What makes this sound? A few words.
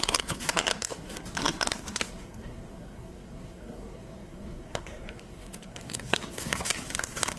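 stickers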